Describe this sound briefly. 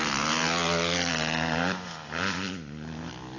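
Several motocross dirt bikes racing around a dirt track, their engines revving up and dropping back as the riders work the throttle and shift through jumps and corners.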